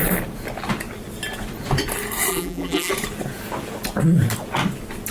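Red wine being slurped through the lips to draw air over it in the mouth: a hissing intake right at the start and another about one and a half seconds in, with a few faint clinks of wine glasses.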